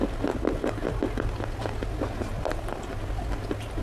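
Close-up crunching of baked slate clay being chewed: a quick run of sharp crunches in the first second and a half, then fewer and farther apart.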